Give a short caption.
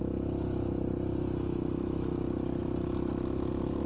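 Yamaha Raptor 700 ATV's single-cylinder four-stroke engine running at steady throttle on a trail ride.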